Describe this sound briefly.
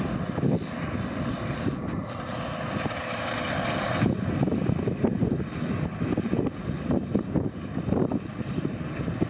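Case IH Axial-Flow 1660 combine harvester running under load while cutting barley.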